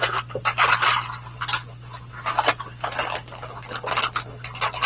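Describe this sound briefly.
Parchment paper and card rustling and scraping in irregular bursts as they are handled, over a steady low hum.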